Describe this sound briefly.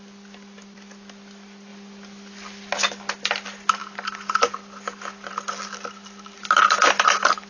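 Craft knife cutting through a leather strap: scattered short scratching clicks.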